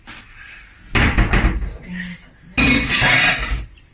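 Dishes and cutlery clattering as they are handled on a kitchen counter, in two short bursts: one about a second in and a longer one near the end.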